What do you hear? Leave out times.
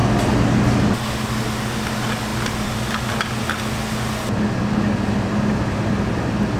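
Steady hum of an exhaust fan over the hiss and sizzle of shellfish grilling on a coal-briquette fire, with a few light clinks of metal tongs or utensils.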